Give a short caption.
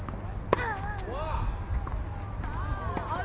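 Tennis balls struck and bouncing on a hard court, a few sharp knocks.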